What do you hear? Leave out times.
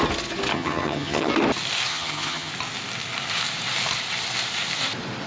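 A few clicks and knocks as an air fryer's timer dial is turned.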